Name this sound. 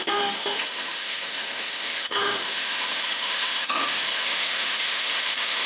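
frying food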